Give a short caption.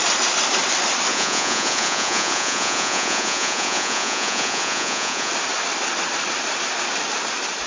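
Steam paddle steamer Hjejlen passing: a steady rushing churn from its paddle wheels and steam engine, with a fast, even pulse, slowly fading as the ship draws away.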